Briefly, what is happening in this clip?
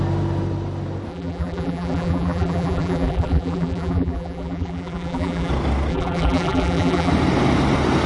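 Heavy vehicle engines in street traffic: a double-decker bus's engine running.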